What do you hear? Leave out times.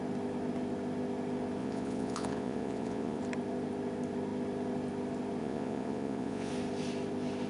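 Steady hum of a running appliance, made of a few even tones.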